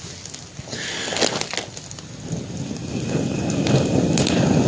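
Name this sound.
blowing on fire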